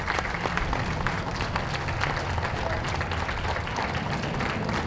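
Audience applauding steadily, many separate claps over a low background rumble.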